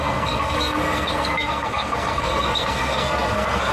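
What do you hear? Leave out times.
Shantui DH17C2 crawler bulldozer working: its diesel engine runs steadily under load and its steel tracks clatter as it pushes sand.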